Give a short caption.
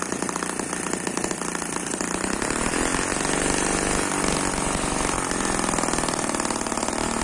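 A few faint clicks.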